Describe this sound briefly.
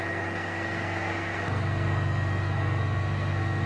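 Heavy military tow truck's diesel engine idling with a steady low hum.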